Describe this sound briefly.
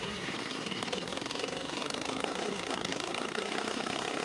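Racing ride-on lawn mower engine running hard at close range.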